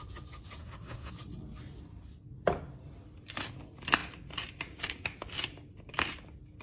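Hand-twisted spice mill grinding seasoning over the pan: a fast run of fine ratcheting clicks, then from about two seconds in, separate louder crunching twists, one or two a second.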